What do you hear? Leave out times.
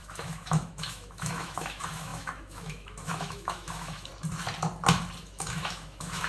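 Hands kneading raw pork pieces with ginger-garlic paste and salt in a metal bowl: irregular wet squelching and slapping of the meat, with occasional sharper knocks against the bowl.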